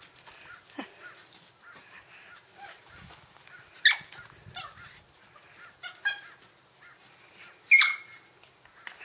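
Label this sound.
dog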